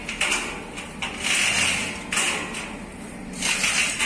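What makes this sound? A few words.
chain hoist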